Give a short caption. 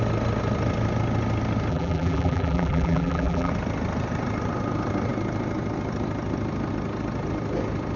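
Hyundai Santa Fe's 2.0 CRDi D4EA four-cylinder common-rail turbodiesel running at a steady idle.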